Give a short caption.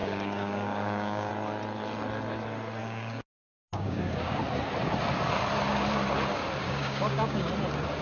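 Rally car engine approaching under load.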